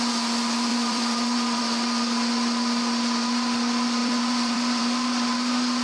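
Waring Xtreme 3.5-horsepower commercial bar blender running on high, blending a full jar of ice with strawberry daiquiri mix in its Raptor jar on the 10-second timer. The motor gives a steady, even whine.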